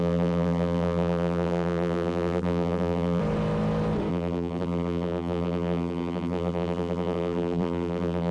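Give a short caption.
Jaguar JP-LM racing car's engine heard from on board at speed, revving up through the gears, the pitch dropping back at each upshift.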